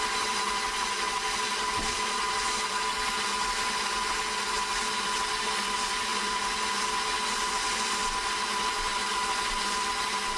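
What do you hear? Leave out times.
KitchenAid stand mixer running steadily, its motor giving a constant whine as the rubber-edged beater blade turns through cake batter in a stainless steel bowl.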